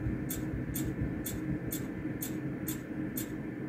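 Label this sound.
gaming machine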